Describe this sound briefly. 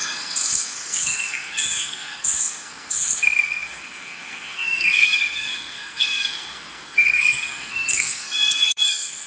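Birds calling: many short chirps and whistled notes, repeated in quick clusters throughout.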